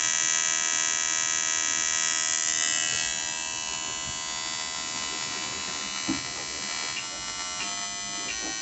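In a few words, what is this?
ignition spark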